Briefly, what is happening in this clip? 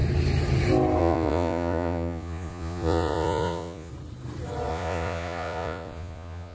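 Freight cars rolling past with a steady low rumble.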